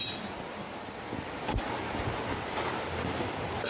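A single sharp knock a little under two seconds in, with short clinking rattles at the start and again near the end, over quiet room tone.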